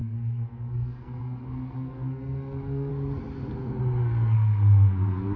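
Honda Civic Si (10th generation) with a MAPerformance cat-back race exhaust, driving by: the exhaust note rises slowly in pitch, then falls away, loudest about four and a half seconds in.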